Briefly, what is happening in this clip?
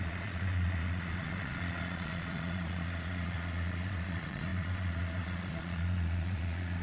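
Engine and machinery of a small crawler rice combine harvester running steadily while harvesting, a low drone that swells and eases, with a steady higher whine over it.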